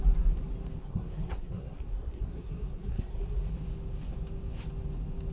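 Cabin noise of an Airbus A319 taxiing: a steady low rumble from the jet engines at taxi power and the wheels rolling on the taxiway, with a steady hum over it. A few faint clicks sound about one and a half seconds in and near the end.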